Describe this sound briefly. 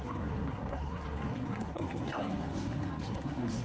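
Kitchen cooking sounds: liquid in a pot or vessel.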